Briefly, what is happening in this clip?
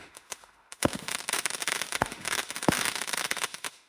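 Sky shot aerial fireworks firing from ground tubes.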